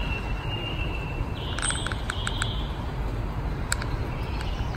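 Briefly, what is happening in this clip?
Outdoor ambience: scattered short bird chirps and whistles over a steady low background rumble.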